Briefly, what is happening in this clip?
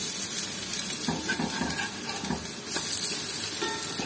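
Apple fritters frying in oil in a pan.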